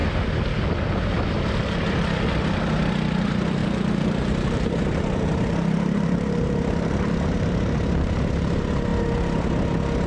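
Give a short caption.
Sodi hire kart's engine running hard on track, its pitch rising and falling with the throttle through the corners.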